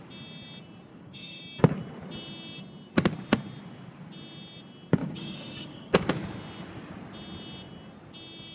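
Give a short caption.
Aerial fireworks shells exploding close by.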